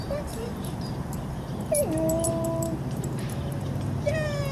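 Working cocker spaniel whining: a steady whine lasting about a second, right after a sharp click about two seconds in, then a shorter falling whine near the end.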